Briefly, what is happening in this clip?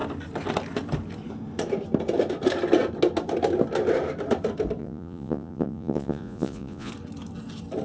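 Handling noise: many small irregular clicks and knocks with rustling and rubbing, as a plastic toy truck is handled and the handheld camera is moved about.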